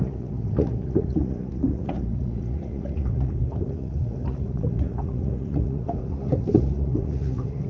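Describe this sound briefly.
A small motor hums steadily aboard a small fishing boat, with scattered short knocks and clicks of gear and water against the hull.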